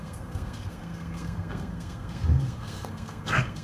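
A puppy and a dog play-fighting. There is a brief low grunt about two and a half seconds in and a short, breathy huff near the end; the rest is quiet.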